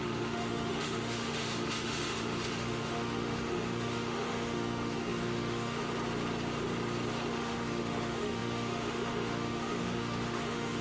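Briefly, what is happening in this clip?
The 8 hp Briggs & Stratton engine of a Tomahawk chipper shredder running steadily at a constant pitch, with a few short bursts of rough noise as sticks are fed in and shredded.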